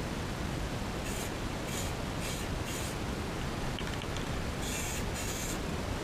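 Aerosol spray-paint can hissing in short bursts of a fraction of a second each, about half a dozen in all, with a pause in the middle broken by one small click.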